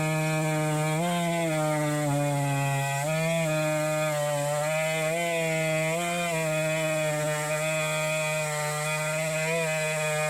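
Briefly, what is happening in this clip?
Gas chainsaw in an Alaskan chainsaw mill running at full throttle, ripping a 1-inch board lengthwise from a cedar flitch. Its steady high engine note dips in pitch under load and recovers.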